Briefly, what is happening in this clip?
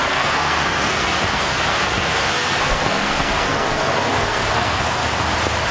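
Cars and trucks driving through a flooded street, their engines running under the steady hiss of tyres ploughing through deep water and throwing up spray.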